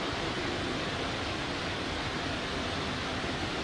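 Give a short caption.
Steady, loud rushing hiss that runs even and unbroken, with no clicks, tones or rhythm.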